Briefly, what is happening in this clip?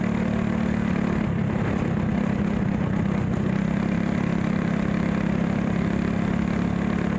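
Go-kart's small engine running hard and steadily, heard from on board the kart.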